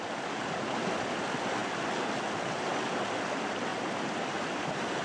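A swollen creek rushing steadily close by, its water running high after two weeks of rain.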